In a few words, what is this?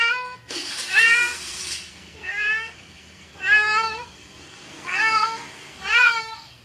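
cat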